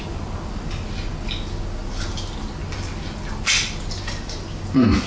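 A man biting into and eating a glazed pork rib: faint quiet mouth and chewing sounds, one short sharp noise about three and a half seconds in, and a short hum falling in pitch a second later that approves of the taste.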